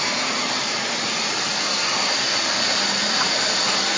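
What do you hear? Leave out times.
Model railway goods train running round the track: a steady whirring of the locomotive's small electric motor, with the hiss and rumble of the wagons' wheels on the rails.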